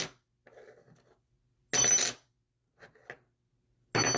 Sound effects > Objects / House appliances
METLImpt-Samsung Galaxy Smartphone, CU Metal Wrench, Drop Nicholas Judy TDC
A metal wrench drop.
drop, foley, metal, Phone-recording, wrench